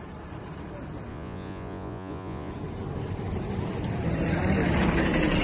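Road traffic: a passing vehicle that grows louder over the second half, with people's voices near the end.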